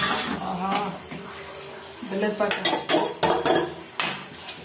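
Metal ladle scraping and clinking against the sides of a metal kadai while stirring cooked toor dal into jaggery syrup, in repeated irregular scrapes and knocks that are busiest in the second half.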